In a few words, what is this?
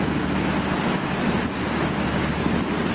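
ferry engine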